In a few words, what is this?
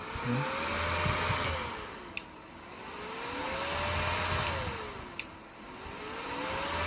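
welding machine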